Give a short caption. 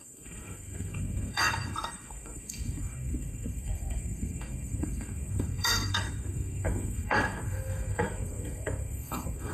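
Metal spoon clinking against ceramic dishes while eating: about half a dozen sharp, separate clinks.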